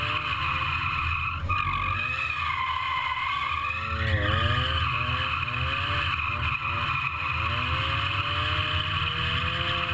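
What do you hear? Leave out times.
Mazda MX-5 Miata's four-cylinder engine revving up and down as the car drifts.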